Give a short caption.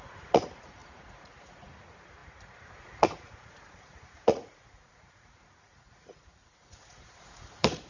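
Axe chopping into a fallen tree branch by hand.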